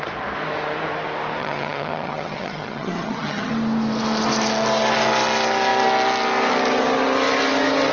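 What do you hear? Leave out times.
Several racing cars' engines passing one after another at racing speed, the pitch climbing and dropping as they change gear.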